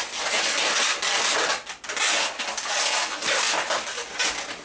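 Inflated latex modelling balloons squeaking and rubbing against each other as they are twisted and handled, in a run of irregular scratchy squeaks.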